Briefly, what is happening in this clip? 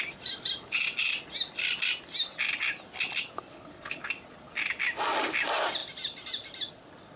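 A songbird singing a long run of quick, chattering chirps.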